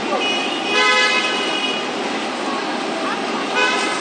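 Car horn honking: one long steady honk starting about half a second in and lasting about a second and a half, then a short toot near the end, over street chatter and traffic.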